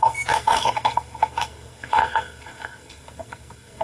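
Light clicks and taps of small metal tools, such as scissors, knocking against a hard plastic organizer as it is handled. They come in a quick irregular run that dies away after about two and a half seconds.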